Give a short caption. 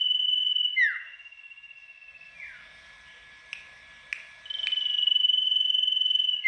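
A sirtu songbird singing two loud whistled phrases. Each is a long, high, clear note, held and drifting slightly lower, ending in a quick downward-sweeping note, with a few short sharp notes before it.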